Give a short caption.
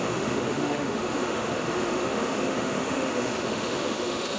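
Bandsaw running and cutting through a block of two-by-four softwood, a steady loud machine noise whose tone shifts as the wood is fed into the blade.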